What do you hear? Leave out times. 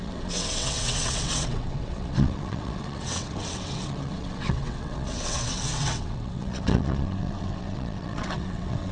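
Small boat's outboard motor running steadily at low speed.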